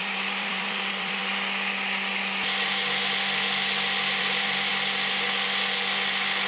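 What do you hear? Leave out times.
Handheld immersion blender running in a stainless steel saucepan of melted lamb fat and caustic soda solution, emulsifying the raw lye-soap batter toward trace.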